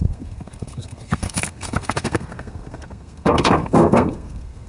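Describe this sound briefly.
Irregular hollow knocks, thuds and clatter from a long sheet-metal valley gutter being handled and laid into place on a clay-tiled roof, mixed with footsteps on the tiles.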